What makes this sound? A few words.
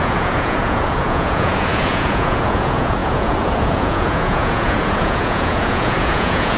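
wind and sea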